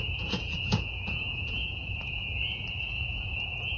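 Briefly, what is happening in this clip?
A steady high insect trill through the night woods, with scattered raindrops tapping on the plastic-wrap shelter.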